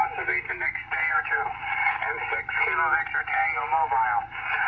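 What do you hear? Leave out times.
A man's voice received over single-sideband on 40 metres, coming through a Yaesu FT-897 transceiver's speaker with the thin, narrow sound of an SSB signal.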